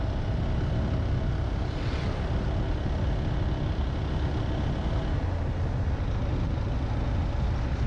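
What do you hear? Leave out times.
Steady ride noise from a moving road vehicle: engine hum and tyre noise on asphalt under a heavy wind rumble on the microphone.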